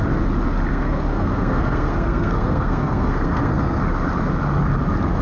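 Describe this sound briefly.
Bass boat outboard motors running, a steady engine noise.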